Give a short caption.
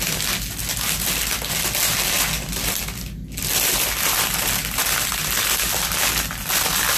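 Crinkling of a clear plastic bag and the small plastic bags of diamond painting drills inside it, as they are handled, packed and rolled up, with two brief pauses.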